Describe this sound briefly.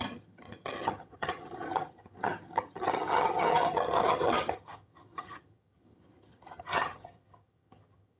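A Craftsman steel circular saw blade being handled and fitted onto a miter saw's arbor: metal scraping and clicking against the blade guard and flange. It comes in three spells with short pauses between.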